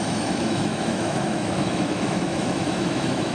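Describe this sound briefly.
Boeing 767 jet engines running as the airliner rolls out after landing.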